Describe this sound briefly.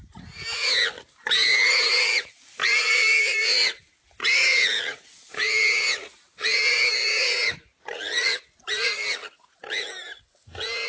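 An animal caught by a pack of African wild dogs crying in distress.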